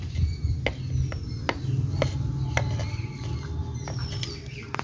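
A small metal garden tool digging and scraping through potting soil along the inside wall of a terracotta pot to loosen it. Scattered sharp clicks run through the digging, with a quick cluster of ticks near the end.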